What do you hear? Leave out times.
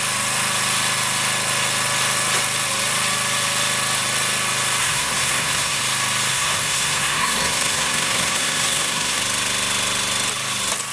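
Engine powering a hydraulic log splitter, running steadily.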